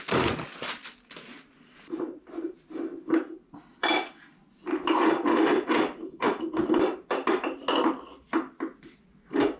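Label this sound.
metal clinks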